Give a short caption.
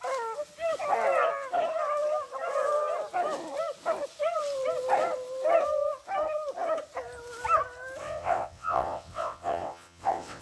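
A pack of hunting dogs baying on a trail, several voices overlapping in long drawn-out howls.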